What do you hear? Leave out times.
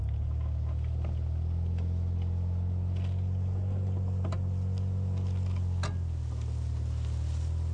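Engine of a vehicle skidding a chained pine log, running steadily under load.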